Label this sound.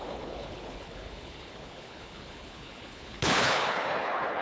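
rifle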